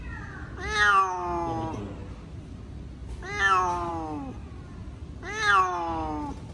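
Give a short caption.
Cat shut in a mesh pet carrier meowing loudly in protest.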